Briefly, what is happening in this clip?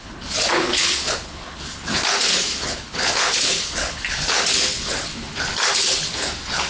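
Automatic pallet nailing machine driving nails into pallet deck boards: a quick, irregular run of sharp shots from its nail guns over a low machine hum.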